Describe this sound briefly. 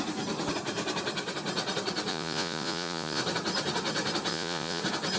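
Toy train running along plastic track.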